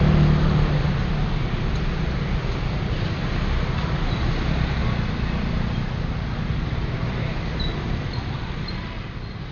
Sec., Yuanji Rd., Ershui Township - in the traditional market area
Walking in the traditional market area, lunar New Year, Traffic sound, Bird sounds
Binaural recordings, Sony PCM D100+ Soundman OKM II